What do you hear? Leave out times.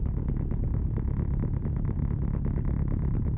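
Albin Vega sailboat's auxiliary engine running steadily while motoring, a constant low hum.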